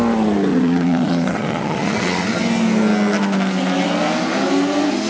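Classic racing motorcycle engine running hard at high revs as it passes close by; its note sinks slowly, then climbs again in the second half as it accelerates.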